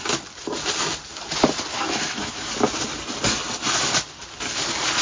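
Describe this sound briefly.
Tissue paper and packaging wrap crinkling and rustling irregularly as they are pulled open by hand.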